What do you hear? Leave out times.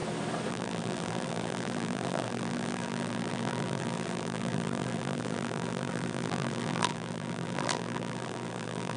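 JCB 3CX backhoe loader's diesel engine running steadily, its pitch lifting a little at times.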